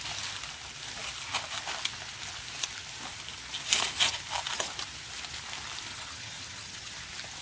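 Banana leaves rustling and crackling as a large green leaf is pulled down from a banana plant among its dry, hanging old leaves: scattered short crackles, loudest about three and a half to four and a half seconds in.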